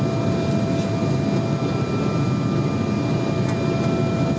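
Cabin noise inside an Embraer 195 airliner on approach: a steady roar of airflow and its General Electric CF34-10E turbofan engines, with a few steady whining tones over it.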